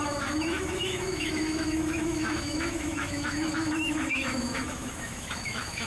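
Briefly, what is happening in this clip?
A large flock of domestic ducks quacking and calling over one another as they are fed.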